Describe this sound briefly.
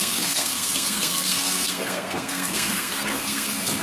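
Handheld shower sprayer rinsing shampoo out of long hair at a salon backwash basin: a steady rush of running water spraying through the hair and splashing into the sink, over a steady low hum.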